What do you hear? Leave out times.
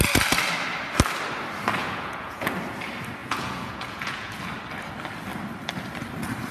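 Hockey practice on an indoor rink: pucks and sticks striking at irregular intervals, giving repeated sharp knocks and thuds, over a bed of indistinct voices.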